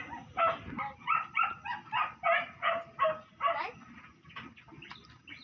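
A dog barking rapidly, about three barks a second, easing off to quieter, scattered sounds about four seconds in.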